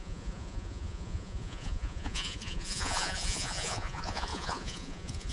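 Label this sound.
water splash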